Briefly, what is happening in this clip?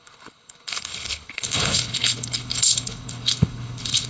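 Kennedy half dollar coins clinking against each other in short scattered bursts as handfuls are grabbed and shuffled.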